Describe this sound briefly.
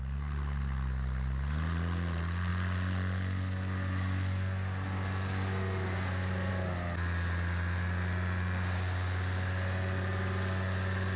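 Paramotor engine and propeller throttling up.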